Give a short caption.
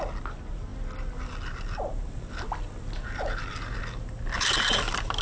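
Spinning reel being cranked and line worked across the water.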